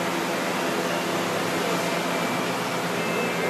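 Steady hiss with a low hum: the background noise of a large indoor arena, like its ventilation running. No hoofbeats or other distinct sounds stand out.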